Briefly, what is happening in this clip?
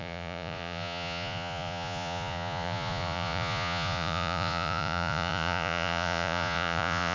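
Airbus A320's twin IAE V2500 turbofan engines spooling up to takeoff thrust on the takeoff roll.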